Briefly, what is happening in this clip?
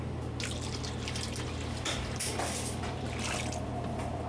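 Kitchen sounds over a steady low hum: liquid poured into a steel mixer bowl, with scattered clinks and knocks.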